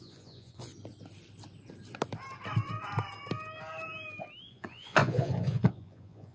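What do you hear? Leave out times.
Chickens and small birds calling, with repeated short chirps.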